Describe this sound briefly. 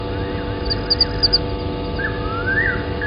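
A night chorus of frogs calling at a waterhole.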